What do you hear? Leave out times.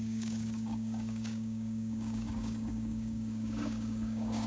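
A septic pump truck's vacuum pump runs with a steady hum.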